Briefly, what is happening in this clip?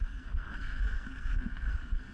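Skis sliding and scraping over snow on a downhill run, with a low rumble of wind on the camera's microphone and frequent short knocks.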